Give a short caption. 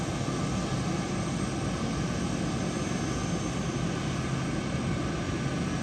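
Boeing C-17 Globemaster III's four turbofan jet engines running with a steady rush.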